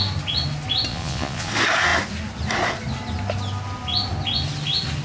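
Cleaver scraping over a whole fish on a wooden chopping block, a few short rasping strokes, the loudest about one and a half seconds in. Small birds chirp in quick runs of three, near the start and again near the end.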